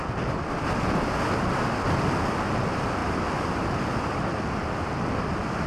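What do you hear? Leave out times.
Wind rushing over the microphone of a camera mounted under the wing of a radio-controlled model plane in flight: a loud, steady roar of airflow that dips a little and swells again.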